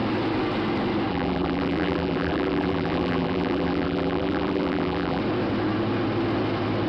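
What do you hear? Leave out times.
A 1990 MTD lawn tractor's 12 HP Briggs & Stratton Industrial/Commercial engine running steadily and loudly while mowing grass, with the cutting deck engaged.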